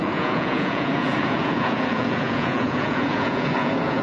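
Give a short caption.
Jet engines of a formation of military jets passing overhead, a loud steady noise throughout, with people talking nearby.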